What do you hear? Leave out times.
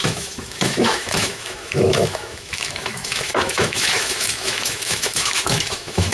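Footsteps crunching in snow.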